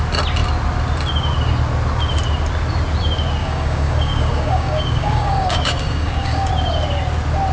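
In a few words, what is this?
bird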